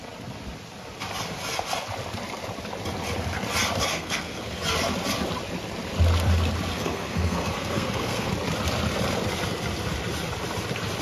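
Spring water pouring from a spout in a stone wall and splashing onto the stones below, a steady rushing splash that grows louder about a second in.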